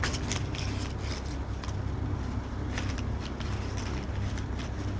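Paper notes rustling and crinkling in short, scattered scratches as a cat paws and digs through the pile, over a steady low background rumble.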